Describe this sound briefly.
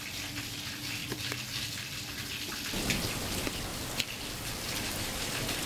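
Steady rain falling.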